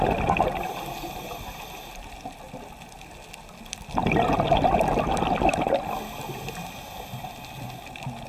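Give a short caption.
Scuba diver breathing through a regulator underwater.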